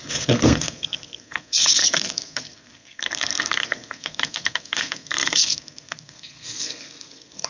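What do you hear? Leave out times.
Packaging being handled.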